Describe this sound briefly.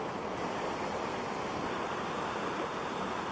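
Woodland brook water running over rock ledges and small cascades.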